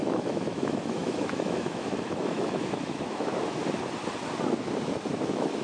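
Small surf breaking and its foam washing up and back over a sandy beach, a steady rushing wash of water, with wind noise on the microphone.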